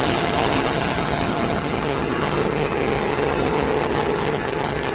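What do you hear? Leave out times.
Buses running in city street traffic.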